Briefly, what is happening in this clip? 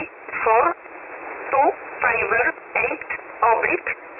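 Number station E11 on 7850 kHz.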